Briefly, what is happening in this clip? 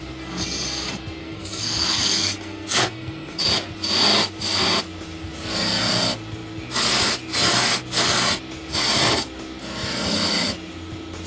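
Wood lathe running with a steady hum while a tool or abrasive is pressed against the spinning wood again and again in short scraping passes.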